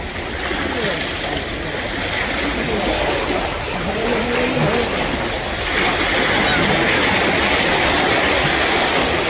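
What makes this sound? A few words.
waves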